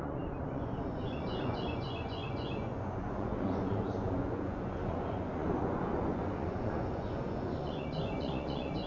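A small bird chirping in a quick repeated run about a second in, and again near the end, over a steady low rushing noise of an outdoor field recording.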